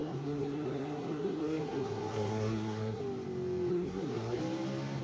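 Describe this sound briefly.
440-cubic-inch small-block Chevrolet V8 in a 4x4 pulling truck, running at high revs under full load as it drags the sled.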